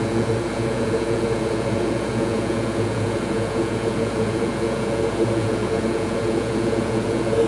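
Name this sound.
fan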